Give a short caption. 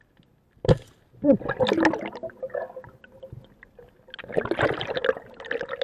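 Underwater sound on a spearfisher's camera.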